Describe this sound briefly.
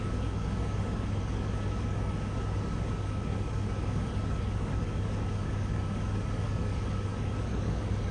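Helicopter cabin noise in flight: a steady drone of engine and rotor, heaviest in the low end, with a thin constant whine over it.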